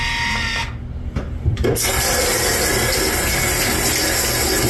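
Sink faucet running in a steady stream while shaving cream is rinsed off a freshly shaved head; the water comes on about two seconds in, just after a click.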